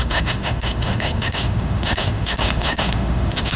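Scissors snipping through a doll's hair: a quick, irregular run of crisp snips, about four a second.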